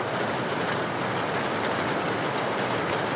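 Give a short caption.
Steady rain falling, an even, unchanging hiss.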